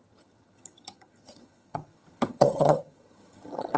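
Plastic kitchenware handled on a countertop: a few light clicks, then louder knocks with a short ringing about two and a half seconds in, as the plastic measuring jug is put down after pouring the milk.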